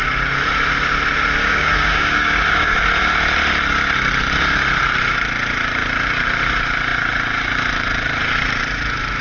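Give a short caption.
Off-road vehicle engine running while riding over sand, its pitch rising and falling with the throttle.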